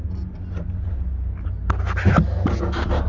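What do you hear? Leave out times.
Scattered clicks and scrapes of hands and tools working a metal bracket and plastic cable clips loose in a car's engine bay, over a steady low hum.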